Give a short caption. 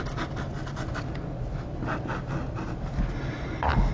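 Sharpie marker tip hatching on paper.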